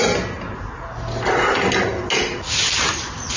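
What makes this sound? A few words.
broom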